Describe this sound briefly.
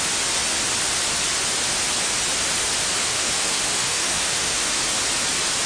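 Steady, loud hiss like static or white noise, unchanging throughout, with no engine rhythm or separate knocks standing out.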